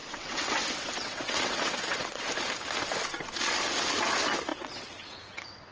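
Plastic garbage bag rustling and crinkling as it is pushed into a fabric trash carrier, loudest about three and a half seconds in, then dying down.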